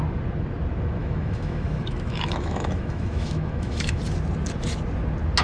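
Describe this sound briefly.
A few sharp metal knocks and scraping clicks as a steel pin is worked into a joint of a steel table frame.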